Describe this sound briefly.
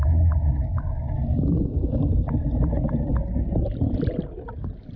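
Muffled underwater rumble as a wire crab pot with a camera on it is hauled up through the water.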